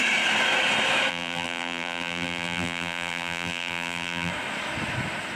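A double-deck CityElefant electric multiple unit running past and pulling away down the track. Its wheel-and-rail rushing noise fades steadily as it recedes.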